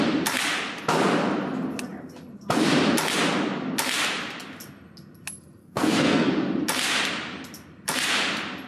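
Smith & Wesson M&P 15-22 rifle firing .22 LR rounds: a string of single shots about one to three seconds apart. Each shot echoes for a second or more in the hard-walled indoor range.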